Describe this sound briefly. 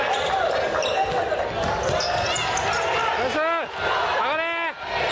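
Sounds of a basketball game in a gymnasium: the ball bouncing on the hardwood floor, short sneaker squeaks and players' voices calling out, echoing in the hall.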